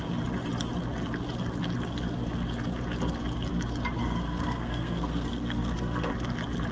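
Water at a rolling boil in a saucepan on a gas stove, a steady bubbling with a low hum underneath.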